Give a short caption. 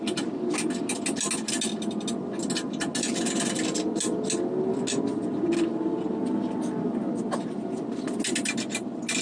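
Irregular metallic clicks and clinks of hand tools and bolts as the bumper bolts of a steel aftermarket front bumper are snugged and tightened.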